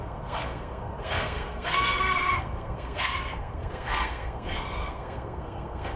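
Crows cawing repeatedly, a short harsh call about every second, over a steady low wind rumble on the microphone.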